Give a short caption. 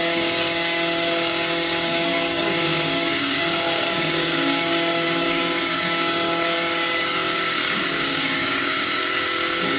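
Small bench milling machine running steadily, its motor and spindle drive giving an even whine made of several steady tones over a dense mechanical hiss.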